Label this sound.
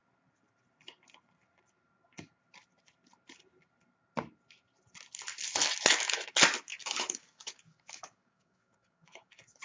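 card pack wrapper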